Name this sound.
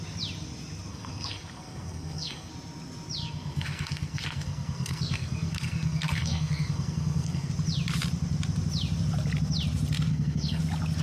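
engine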